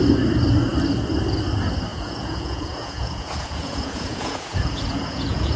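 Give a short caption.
Steady high-pitched insect chorus, an unbroken trilling.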